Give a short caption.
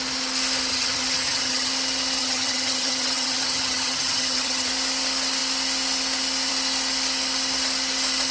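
Handheld electric whisk with a coil head running steadily in a steel bowl of lotion mixture, whipping it to thicken: an unbroken motor hum at one pitch with a hiss over it.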